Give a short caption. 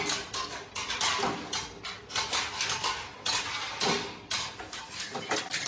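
Curved steel chaff-cutter blade blanks clinking and clattering against one another as they are handled and stacked, in quick irregular metallic knocks.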